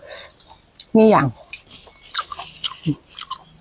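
Close chewing and mouth sounds: scattered wet clicks, lip smacks and small crunches.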